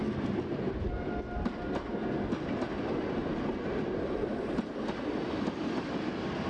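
A passenger train hauled by a DB class 215 diesel-hydraulic locomotive rolling past at low speed. Its coach wheels click over the rail joints, with a brief tone about a second in.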